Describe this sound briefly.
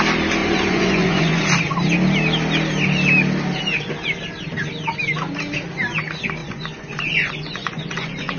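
A flock of Ayam Cemani chickens clucking and giving many short, falling chirps while feeding.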